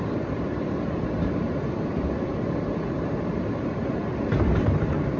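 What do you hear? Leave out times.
Interior noise of an R160A-2 New York subway car running along the track: a steady rumble of wheels on rail and running gear.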